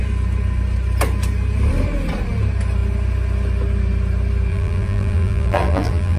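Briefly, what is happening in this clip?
Toyota forklift engine idling steadily.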